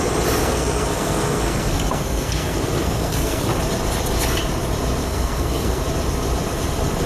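Steady low engine and road rumble heard from inside a car cabin while it follows a Dutra D4K tractor on the road, with a couple of faint clicks.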